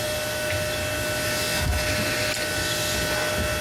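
A steady background hum with a thin, constant whine through it, like a small motor or appliance running, and a single low thump a little before halfway.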